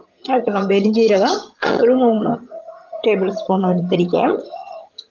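Mostly a woman talking, with a single sharp metallic clink about one and a half seconds in, as something is knocked against the pan.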